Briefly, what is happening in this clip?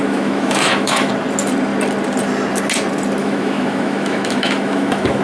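Plastic Lego pieces clicking and rattling as they are picked from a loose pile and fitted together, a few scattered clicks over a steady low hum.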